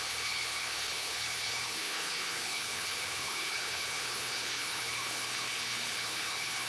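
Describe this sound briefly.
Handheld electric saw running and cutting through a wooden board.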